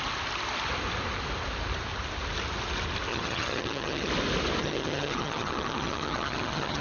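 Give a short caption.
Seawater rushing and washing.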